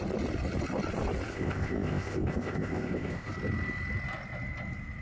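Ford F-250 pickup engine running as the truck drives past and away, with wind buffeting the microphone. A thin high whine rises in the middle, and the sound eases off near the end as the truck moves off.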